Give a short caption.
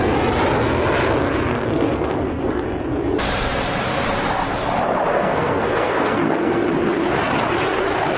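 Fighter jet engines running loud in a dense, steady rush during a display pass, with a pitch that sweeps down and back up as the jet moves.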